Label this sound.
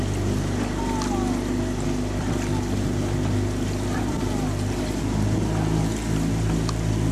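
motorboat engine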